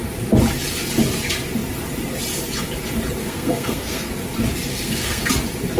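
Kitchen tap running steadily into a sink, with a few light knocks and clinks. The water stops near the end.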